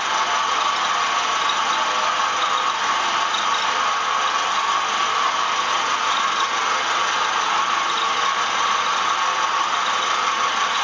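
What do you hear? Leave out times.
Milling machine end mill taking a light 0.25 mm cut in the cast-iron fork of a shaper's rocker arm: a steady, even cutting noise with a grating, ratchet-like texture that does not let up.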